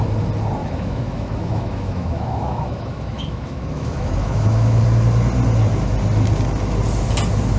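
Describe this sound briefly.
Volvo B9TL double-decker's diesel engine heard from the lower deck, driven hard.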